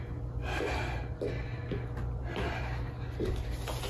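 A woman breathing hard, several short audible breaths, worn out in the middle of a set of Navy Seal burpees.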